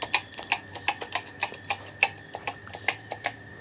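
Keys on a Commodore PET 4032's freshly repaired keyboard being typed one after another to test each key: a quick run of separate key clicks, about six a second, that stops near the end.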